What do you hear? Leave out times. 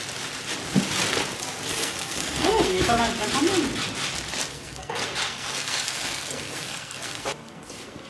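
Hospital indoor ambience: a steady low hum.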